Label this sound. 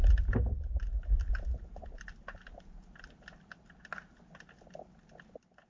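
earthquake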